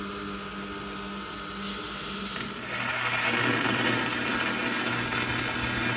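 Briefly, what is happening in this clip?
Belt grinder running as a steel bar is ground clean against the belt.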